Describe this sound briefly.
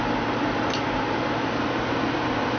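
Steady machine hum and hiss.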